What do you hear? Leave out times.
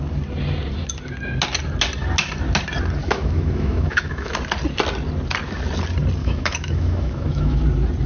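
Brittle slabs of roasted multani mitti (fuller's earth clay) clinking and cracking as they are handled and tapped with a small hammer: sharp, irregular clicks, some in quick clusters.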